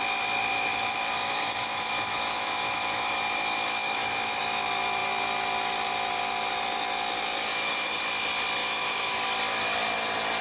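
Milwaukee M12 cordless tire inflator running in blower mode: a loud, steady motor whine over a rush of air. It cuts off suddenly near the end.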